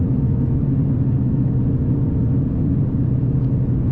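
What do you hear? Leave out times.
Cabin drone of a BAe Jetstream 41's twin Honeywell TPE331 turboprop engines and propellers in cruise flight: a steady low hum over a rumble.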